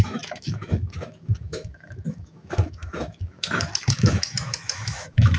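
Seven-week-old spaniel puppies at play on a hard floor: scuffles and short clicks throughout, a fast run of clicks for about a second from about three and a half seconds in, and a thump near the end.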